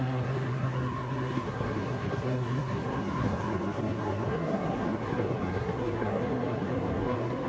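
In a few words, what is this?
train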